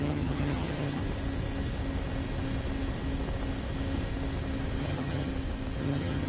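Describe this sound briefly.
Twin electric motors and propellers of a MyTwinDream FPV plane in cruising flight, heard from the onboard camera.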